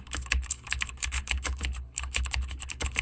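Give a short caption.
Computer keyboard typing: a fast, uneven run of keystrokes over a low steady hum, with two brief pauses.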